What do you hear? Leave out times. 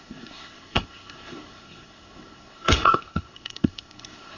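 A 3-pound axe chopping into firewood rounds on a stump chopping block.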